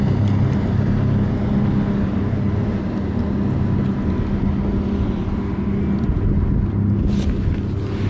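A steady low mechanical hum with wind noise, as a fish is reeled up on a baitcasting reel. Near the end come two short splashy sounds as the fish reaches the surface.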